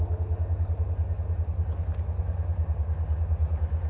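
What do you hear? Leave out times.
Approaching CPKC Holiday Train locomotive sounding its horn: two long blasts.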